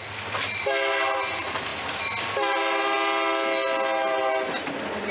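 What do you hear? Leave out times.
Nathan Airchime K3LA three-chime horn on a diesel locomotive, sounding the grade-crossing signal: long, long, short, long.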